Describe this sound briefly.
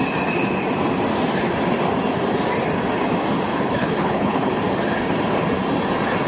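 Freight train of open-top hopper cars rolling steadily past: wheels clattering over rail joints, with a faint high wheel squeal at times on the curve.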